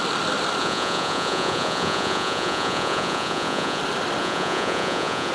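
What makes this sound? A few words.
model truck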